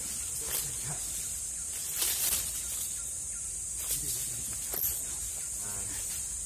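Steady high drone of insects in the forest, with a few soft footfalls in dry leaf litter. About five seconds in there is one sharp knock as the unrunning chainsaw is set down on the log.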